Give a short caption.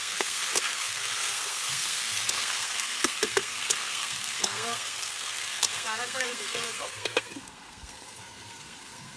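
Duck meat frying in spice masala in an aluminium kadai, sizzling loudly while a spatula stirs and scrapes it, with sharp clicks of the spatula against the pan.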